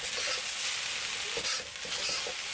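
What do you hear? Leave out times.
Glutinous rice stir-frying in a steel wok: a steady sizzle with the repeated scrape and clack of a metal spatula against the wok as the rice is tossed.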